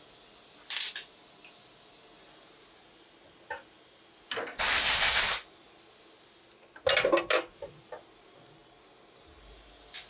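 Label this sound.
air blow gun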